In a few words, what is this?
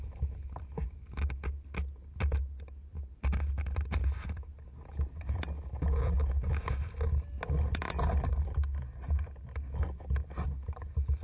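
wind noise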